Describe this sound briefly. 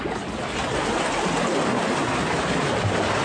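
Sea water washing against breakwall rocks: a steady rush of wave noise.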